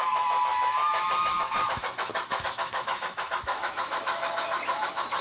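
Model steam locomotive's onboard sound decoder and speaker playing a steam whistle, a steady multi-note chord with a slight wobble in pitch that cuts off about one and a half seconds in, followed by a steady, rapid rhythm of exhaust chuffs as the train runs on.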